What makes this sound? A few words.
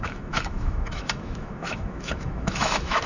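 shovel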